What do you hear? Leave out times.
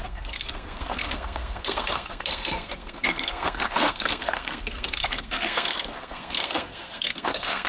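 Metal hand tools clinking and clicking irregularly, with ratchet-like clicks, as the lug nuts are worked during a car wheel change.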